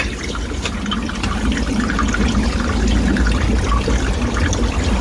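Water trickling steadily along the half-round channel of a drain inspection chamber, the drain running freely now that the blockage has been cleared. A short splash sounds right at the start.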